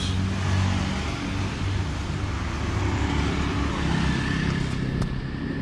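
Motor scooter engines running close by, a steady low hum as scooters pass on the street. It cuts off suddenly near the end.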